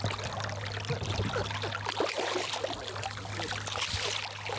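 Water splashing and trickling in irregular spurts as a hooked sheepshead is brought to the net beside a boat, over a steady low hum.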